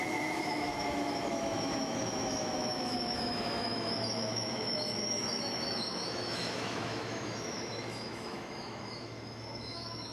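Seibu 20000 series electric train pulling out and running past. Its hum slides down in pitch and a high steady squeal from the wheels rises over it. The noise eases off as the last car clears, about nine and a half seconds in.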